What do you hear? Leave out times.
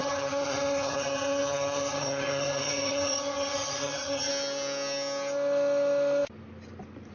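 Circular saw of a combination woodworking machine running with a steady, constant-pitch whine while pine boards are fed across its table.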